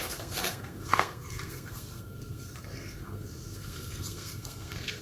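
Hands handling and opening a small zippered hard case for a dive computer: a few short scratchy rubs of the case fabric in the first second or so, then faint rustling as the case is opened.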